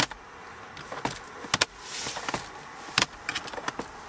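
Plastic car glove box lid being opened and closed by hand, with about half a dozen sharp clicks and knocks as the latch catches and the lid swings down onto its new 3D-printed PETG stops.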